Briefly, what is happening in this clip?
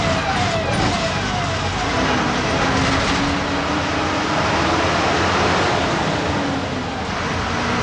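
MSRTC bus diesel engine running, heard inside the cabin, with a steady drone whose pitch rises and falls gently as the bus moves through traffic.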